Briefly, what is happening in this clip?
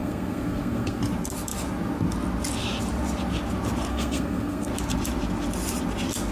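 Small metal hand tools, a precision screwdriver and tweezers, clicking, tapping and scraping against a smartphone's internal brackets and circuit board: scattered light ticks in small clusters.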